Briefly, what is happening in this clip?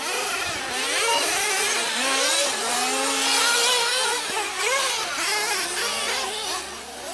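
Several 1/8-scale nitro off-road RC cars racing, their small glow-fuel two-stroke engines whining high and rising and falling in pitch over and over as they rev up and back off.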